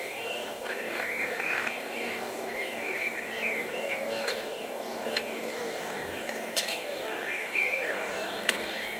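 Small woodland birds chirping and singing, with a few light clinks and clicks of small objects being handled.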